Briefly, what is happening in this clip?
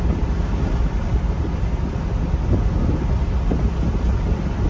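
Steady low rumble inside a Maserati GranTurismo at highway cruising speed: the engine's drone mixed with tyre and wind noise, with no revving or gear changes.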